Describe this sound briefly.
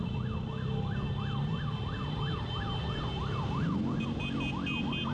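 A motorcycle convoy on the move: engines running and rising and falling in pitch, with sirens sweeping up and down over them several times.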